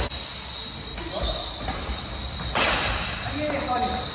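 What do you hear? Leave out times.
Badminton play in a large hall.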